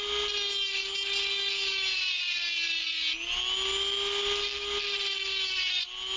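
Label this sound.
rotary tool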